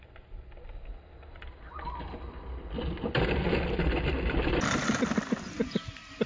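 Hoverboard go-kart rolling on tarmac: a low hum and rumble from its electric hub motors and small wheels, louder as it passes close by about three seconds in, with a sharp knock there and scattered clicks and knocks after.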